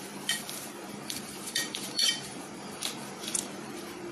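A metal cake pan being greased with oil by hand: a handful of light, irregularly spaced clinks and taps against the metal as the hand rubs around inside it.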